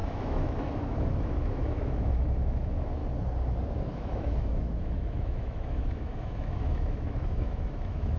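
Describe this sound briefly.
Car driving over cobblestones: a steady low rumble of tyres and vehicle noise, with wind buffeting the camera microphone.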